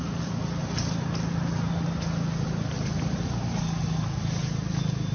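A steady low engine hum, with a few faint clicks over it.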